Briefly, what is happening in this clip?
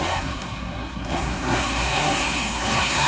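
Chainsaw cutting through heavy timber bridge runners. The engine runs at high revs and its pitch dips again and again as the chain bogs down in the wood.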